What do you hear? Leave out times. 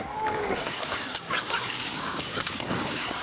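Stunt scooter's small hard wheels rolling on the concrete of a skatepark bowl, a steady rushing rumble broken by a few sharp clacks as the scooter hits the surface.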